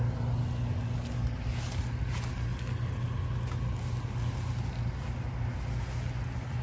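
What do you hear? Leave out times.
A steady low hum, like a machine running.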